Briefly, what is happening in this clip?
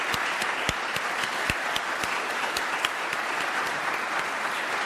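Audience applauding.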